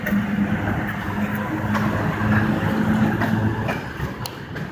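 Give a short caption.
EP07 electric locomotive pulling out and passing close by.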